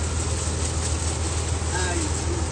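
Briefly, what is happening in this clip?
Steady low drone of a 1999 Nova Bus RTS's diesel engine heard inside the bus, with light interior rattles. Several brief voice-like calls cut through it.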